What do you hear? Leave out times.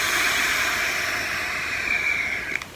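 Long drag on a vape.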